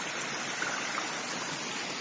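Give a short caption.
Small mountain waterfall spilling down stepped rock ledges: a steady rush of falling water.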